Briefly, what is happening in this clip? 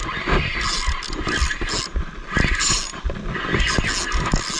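Spinning reel being cranked, its gears and rotor clicking and scraping as the line is wound in.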